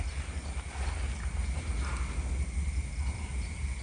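Wind buffeting the microphone: an uneven low rumble, with a faint steady high-pitched tone running under it.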